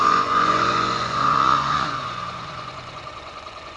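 Motorcycle riding away across sandy dirt: the engine note rises as it accelerates, then drops and fades into the distance about three seconds in.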